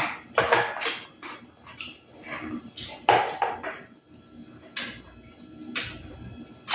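Eating sounds close to the microphone: irregular chewing and lip smacks, with light knocks of fingers and food against a plastic tub.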